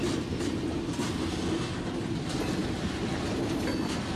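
Covered hopper cars of a cement freight train rolling past: a steady rumble of steel wheels on rail, with irregular clicks as the wheels pass over rail joints.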